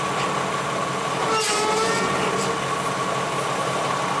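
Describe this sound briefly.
Freight train rumbling along the rails.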